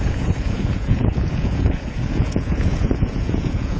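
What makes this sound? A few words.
mountain bike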